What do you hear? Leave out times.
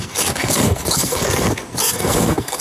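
Snowshoes crunching and scraping on a packed snow trail, step after step in an uneven rhythm.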